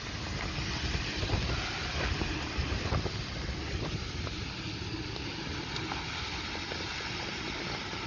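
Wind buffeting the microphone, an uneven low rumble, with a single sharp knock about three seconds in.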